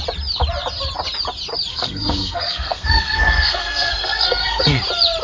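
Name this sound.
chicken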